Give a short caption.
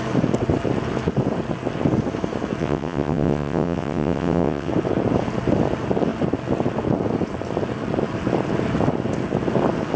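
Wind buffeting the microphone of a camera on a moving bicycle, a steady rushing rumble with constant small rattles and bumps from riding over the trail surface.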